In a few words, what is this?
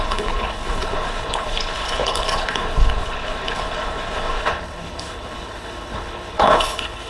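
pouring liquid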